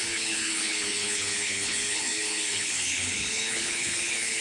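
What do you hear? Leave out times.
Angle grinder with a cutoff wheel cutting through the steel tube cage of an IBC tote. Its steady whine dips and recovers in pitch as the wheel bites into the metal.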